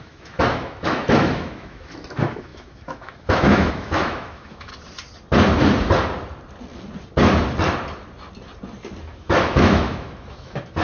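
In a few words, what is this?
rifle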